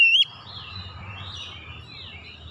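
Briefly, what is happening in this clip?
Oriental magpie-robin singing.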